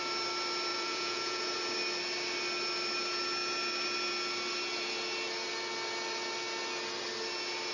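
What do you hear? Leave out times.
CNC-mounted DeWalt router spindle running steadily while milling a carbon fiber sheet, with the dust-collection vacuum running through its hose. The sound is a continuous hiss under several held whining tones that drop out and return as the cutting load shifts.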